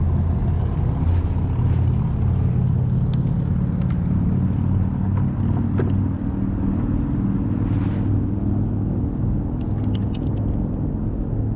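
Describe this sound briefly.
Steady low rumble of road traffic on the bridge overhead, its pitch drifting as vehicles pass, with a few sharp clicks from handling gear.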